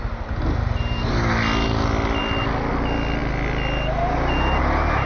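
Super Power Cheetah 110cc single-cylinder motorcycle engine running at idle, then revving up near the end as the bike pulls off. Over it, a short high beep repeats about every three-quarters of a second, like a turn-signal buzzer.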